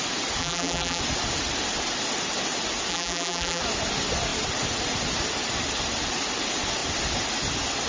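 Waterfall pouring into a rock pool, a steady, even noise of falling water.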